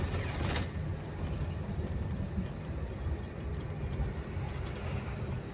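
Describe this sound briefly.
Bus engine and road noise heard from inside the cabin of a moving bus: a steady low rumble, with a few short sharp knocks scattered through it.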